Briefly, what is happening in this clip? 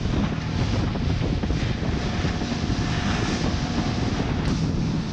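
Suzuki 50 hp outboard motor running steadily at cruising speed, with the hiss of spray and water rushing past the hull.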